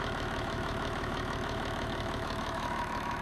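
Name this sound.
diesel engine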